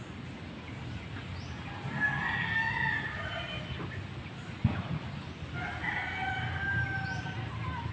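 Roosters crowing: one long crow about one and a half seconds in and another about five and a half seconds in. About four and a half seconds in, a single sharp thud of a hand digging tool striking stony soil.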